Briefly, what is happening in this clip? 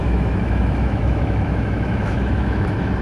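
Tractor diesel engine running steadily.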